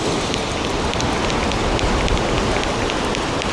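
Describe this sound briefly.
Steady wash of ocean surf and wind, with a scatter of small, sharp, irregular clicks throughout.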